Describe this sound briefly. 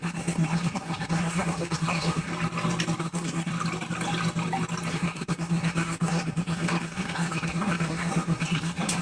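Aquarium water circulation: a steady bubbling, gurgling water noise with a constant low hum from the tank's pump running underneath.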